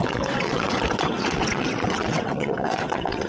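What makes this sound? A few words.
fishing net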